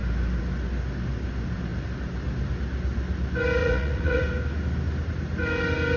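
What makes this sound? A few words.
train horn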